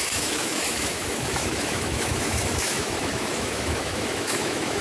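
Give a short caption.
Wind blowing on the microphone, with a low rumble and hiss, and a few short sharp rustles.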